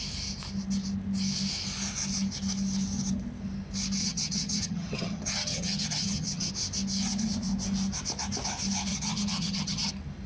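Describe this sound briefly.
Coloured pencil scratching across a colouring-book page in quick back-and-forth shading strokes. It comes in several stretches.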